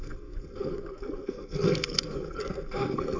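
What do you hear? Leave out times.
Stream water sloshing and splashing as a vinyl fish trap is lifted out of the water, in irregular splashes over a steady low rumble.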